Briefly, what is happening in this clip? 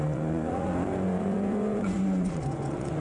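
Turbocharged BMW M42 1.8-litre four-cylinder engine heard from inside the car under hard acceleration.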